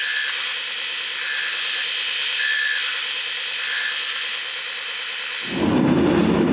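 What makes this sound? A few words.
belt grinder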